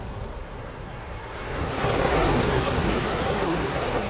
崇德村, Sioulin Township - Sound of the waves
Sound of the waves, The weather is very hot
Zoom H6 MS+Rode NT4